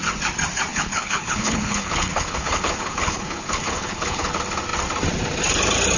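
Diesel tractor engine being cranked by its starter motor, an even, rapid churning, as it struggles to start after running out of diesel. About five and a half seconds in it catches and runs louder.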